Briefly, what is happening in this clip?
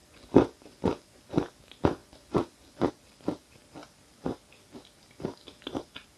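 Close-miked chewing of a mouthful of 'Giant' variety edible chalk.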